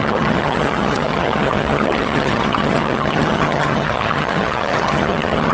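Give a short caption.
Water splashing and lapping around a sea kayak as it is paddled, in short irregular splashes over an even wash of water noise, with wind on the microphone.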